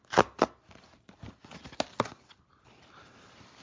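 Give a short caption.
A knife stabbing and sawing through a cardboard cereal box: many irregular sharp stabs with scraping and tearing of the cardboard between them.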